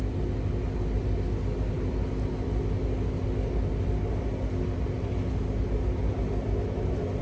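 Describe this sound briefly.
Steady low rumble of a moving train heard from inside the passenger carriage.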